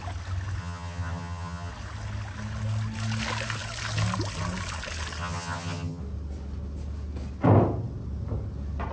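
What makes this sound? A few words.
knife chopping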